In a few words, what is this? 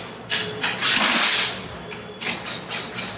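impact driver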